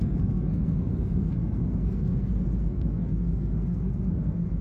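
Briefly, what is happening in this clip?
Steady airliner cabin noise of an Airbus A330-200 in cruise: a low, even rush of engines and airflow.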